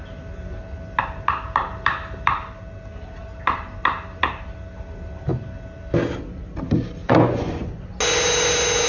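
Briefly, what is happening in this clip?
A run of sharp taps.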